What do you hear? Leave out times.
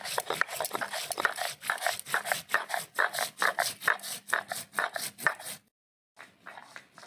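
Cumin seeds being ground on a stone slab with a cylindrical stone roller (shil-nora).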